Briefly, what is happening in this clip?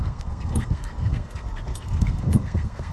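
Outdoor walking sound with a low, fluctuating rumble of wind on the microphone and a cocker spaniel panting in the heat.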